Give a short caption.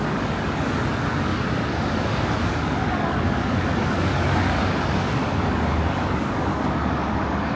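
Steady road traffic noise.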